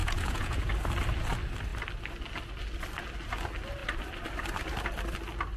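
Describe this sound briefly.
Bicycle rolling over a rough dirt track, its tyres crunching on grit with scattered small clicks and rattles, over a steady low wind rumble on the microphone.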